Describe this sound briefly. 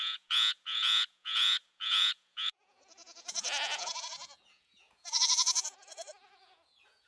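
A run of animal calls.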